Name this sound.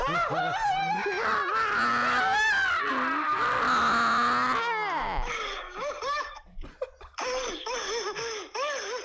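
laughter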